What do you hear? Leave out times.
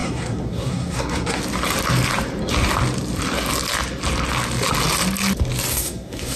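Bare hand kneading a moist mix of grated zucchini, ricotta, egg, parmesan and breadcrumbs in a glass bowl.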